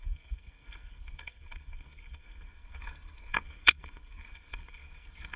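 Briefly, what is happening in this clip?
Mountain bike descending a rocky dirt singletrack: wind buffeting the microphone, with tyres on loose stones and the bike rattling.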